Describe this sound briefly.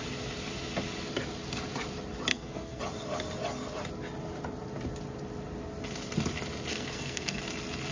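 Sauce sizzling in hot frying pans around pan-fried meat-stuffed green peppers and small pork hamburg patties, with chopsticks moving the patties in the sauce. The sizzle changes abruptly in loudness a few times.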